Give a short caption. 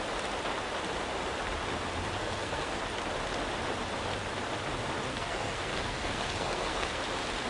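Steady rain falling.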